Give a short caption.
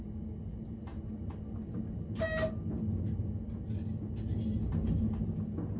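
Škoda RegioPanter electric multiple unit running, heard from inside the driver's cab: a steady low rumble and hum of the train on the track.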